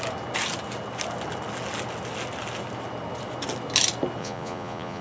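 Handling noises from a tie-down strap being fitted around a PVC pipe frame: a few short rustles and clicks over a steady low hum. The loudest is a sharp rustle about three and a half seconds in.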